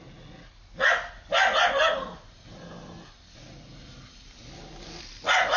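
A dog barking in short bursts at a stray puppy: one bark, then a few quick barks, then a fast run of barks near the end, a hostile warning-off of the newcomer.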